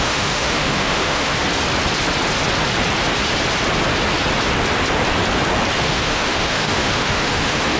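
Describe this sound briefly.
Loud, steady static hiss with no change in level and no other sound heard through it.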